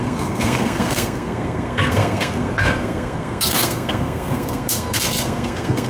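Handling noise at a bakery work table: about five sharp knocks and short scrapes as a long cake knife and utensils are put down and moved, the loudest knock about two and a half seconds in.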